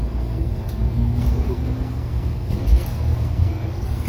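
Cabin noise inside a New Flyer XE60 battery-electric articulated bus on the move: a steady low rumble of the ride, with one sharp thump near the end.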